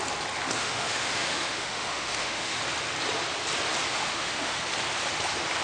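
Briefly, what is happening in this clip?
Steady echoing din of an indoor swimming pool, an even rush of noise like splashing water.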